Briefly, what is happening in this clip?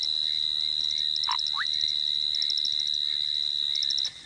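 Night chorus of many frogs calling at a breeding pond.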